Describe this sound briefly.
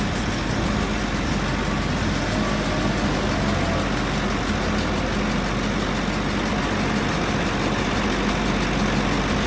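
Six-cylinder Deutz diesel of a Venieri VF18.63B articulated wheel loader running steadily under load as the machine digs, carries and lifts a bucket of manure.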